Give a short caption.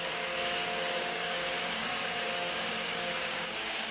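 Truck-mounted hydraulic crane's engine running: a steady machine drone with a hiss over it.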